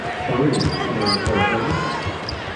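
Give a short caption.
Basketball dribbled on a hardwood court, with sneakers squeaking in short high chirps over the murmur of an arena crowd.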